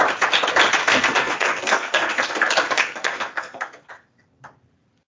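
Applause: hands clapping rapidly for about four seconds, thinning out to a few last claps near the end.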